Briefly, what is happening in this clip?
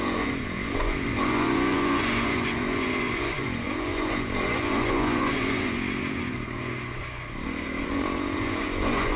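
Dirt bike engine revving up and down as it is ridden over rough trail, with knocks and rattles from the bike along the way.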